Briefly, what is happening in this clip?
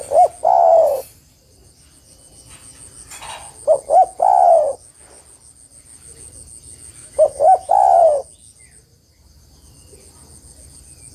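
Female spotted dove cooing, a lure call to males.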